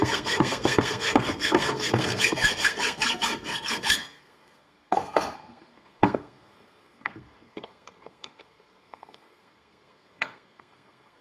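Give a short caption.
Hand hacksaw cutting through the metal top of a spark plug held in a vise.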